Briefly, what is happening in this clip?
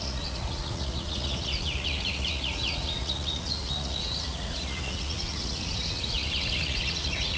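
Many birds chirping and trilling at once, with rapid repeated chirps and a few lower whistled notes, over a steady low hum.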